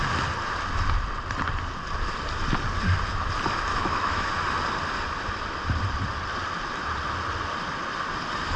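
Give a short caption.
Whitewater rapids rushing steadily around a kayak, with splashes from paddle strokes scattered through and a low buffeting rumble on the microphone.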